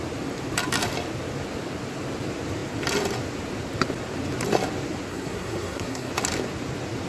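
Fried potato cubes dropping onto a metal tray in several short clattering bursts, a second or two apart, over a steady background hiss.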